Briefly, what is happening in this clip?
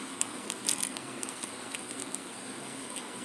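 A person chewing a snack cake close to the microphone.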